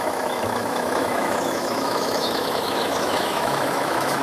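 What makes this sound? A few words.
truck engine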